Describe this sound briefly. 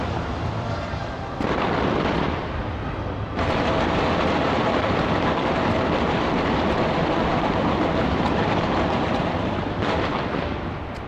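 Fireworks display going off.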